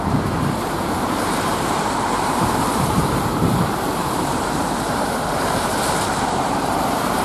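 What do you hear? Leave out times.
LNER Class 43 HST diesel power car passing on the line: a steady mix of engine and wheel noise, with wind on the microphone.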